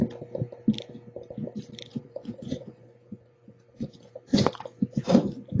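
Wet crunching and squelching of a knife cutting the tendons and connective tissue at the joint between a deer's skull and neck, the head being twisted against it. Faint scattered clicks at first, becoming louder and denser about four seconds in.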